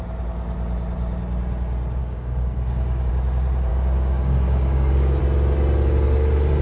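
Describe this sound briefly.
Semi truck's diesel engine heard from inside the cab, with the engine brake (Jake brake) on in long stretches.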